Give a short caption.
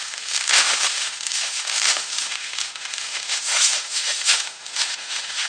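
Plastic packing material crinkling and rustling as a foam wrap sheet and a clear zip-lock bag of cables are unwrapped and handled by hand.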